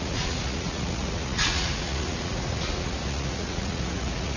Soundscapes > Indoors
ANVSN0005 ROOMTONE#1
Noche. Interior: Cocina de un departamento en la ciudad. Tranquilo. Grabado con un Moto g32 Producido en Tucumán, Argentina, en 2025 Night. Interior: City appartment kitchen. Quiet. Recorded on Moto g32 Produced in Tucumán, Argentina, in 2025
kitchen, roomtones, night, roomtone, department, quiet, interior